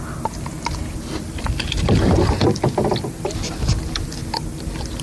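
Low wash of water lapping against a small wooden outrigger canoe's hull, with scattered light knocks and clicks, a little busier about two seconds in.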